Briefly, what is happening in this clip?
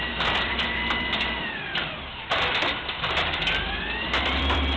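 Amrep automated side loader garbage truck working its hydraulic arm to dump a trash cart.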